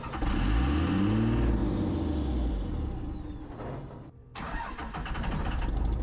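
2001 Dodge Ram's 5.9-litre Cummins turbo diesel firing on starting fluid: it catches, revs up and sags back over about three seconds, drops off briefly around four seconds in, then runs loudly again. It has lost prime in its VP44 injection pump, so it runs only on the ether and not on diesel.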